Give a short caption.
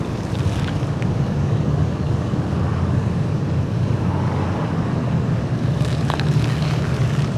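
Steady low hum of a running vehicle engine.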